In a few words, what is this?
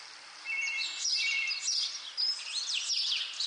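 songbird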